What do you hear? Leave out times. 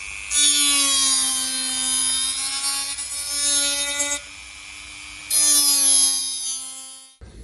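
Corded rotary tool with a cut-off wheel running at a steady high whine and cutting into a propeller spinner, in three spells of harsh grinding hiss.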